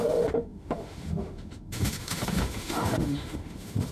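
Kitchen items being moved about on a countertop: a scraping slide at the start, then rustling and handling noise, with a sharp knock a little after three seconds in, the loudest sound.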